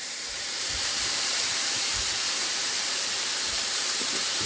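Ground beef sizzling in a hot cast iron skillet as Worcestershire sauce is added: a steady hiss that builds over the first second and then holds level.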